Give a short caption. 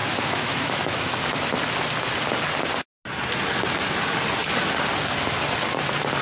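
Heavy rain falling steadily.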